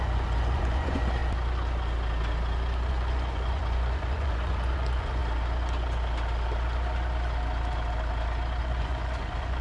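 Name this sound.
excavator engine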